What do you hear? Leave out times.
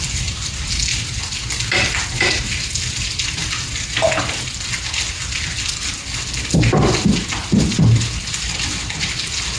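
Light rain falling with a faint, steady hiss, scattered with irregular drips and taps.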